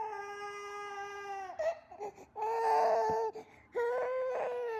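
Baby crying in long, drawn-out wails: three in a row with short breaths between, the middle one the loudest.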